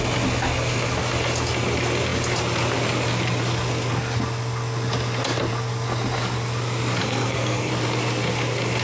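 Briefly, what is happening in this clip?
N-scale model locomotive running along the track: a small electric motor whirring steadily.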